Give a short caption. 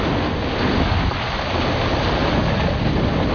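Storm wind of a microburst buffeting the microphone, with rough, breaking water around the sailboat, a steady loud rush with no let-up.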